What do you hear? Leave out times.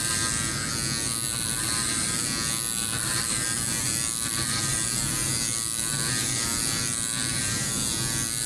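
Electric hair clipper buzzing steadily as it cuts through thick hair, its level swelling a little each time the blade passes into the hair.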